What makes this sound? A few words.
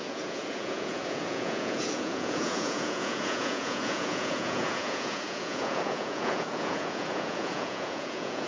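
freight train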